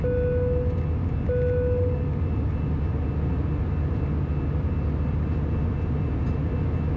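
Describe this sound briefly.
Airbus A319 cabin noise heard from a window seat over the wing: the steady low roar of the engines and airflow, with a faint high whine.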